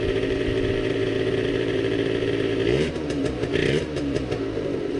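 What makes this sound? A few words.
motorcycle engine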